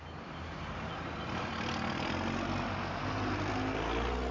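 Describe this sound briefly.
Road traffic: a motor vehicle's engine running close by.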